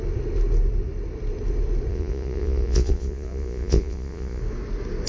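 Riding a bicycle along an asphalt bike lane: a steady rumble of wind on the microphone and tyres on the road, with three sharp knocks in the second half.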